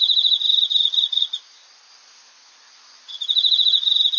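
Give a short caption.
Field cricket singing.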